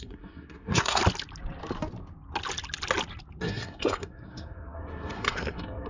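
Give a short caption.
Water splashing and sloshing in a string of short, irregular splashes.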